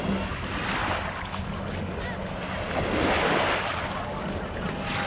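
Small sea waves washing up onto a sandy shore, each wash swelling and fading about every two seconds, over a low steady hum.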